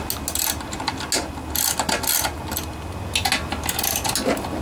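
Socket ratchet clicking in several short runs as the handle is swung back and forth, backing out the 10 mm valve cover bolts of a Honda GC160 engine.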